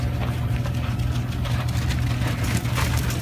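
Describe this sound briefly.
A steady low mechanical hum runs throughout at an even level, like an engine or generator running. Over it come scattered light scuffs of sheep hooves and a dog's paws on gravel as the dog chases the sheep.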